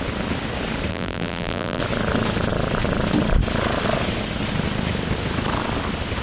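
Tabby kitten purring close to the microphone while being petted, a steady low rumble. A single loud thump just before three and a half seconds in.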